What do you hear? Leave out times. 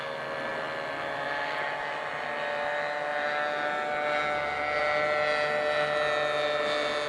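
Radio-controlled model warplane's engine running steadily as it flies overhead.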